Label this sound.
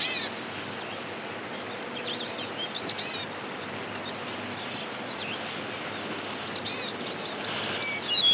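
animal chirps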